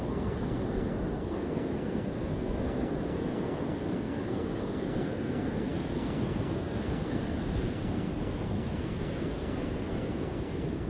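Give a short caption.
Ocean surf washing in around the legs, a steady hiss that swells now and then, over a low, steady rumble of wind on the microphone.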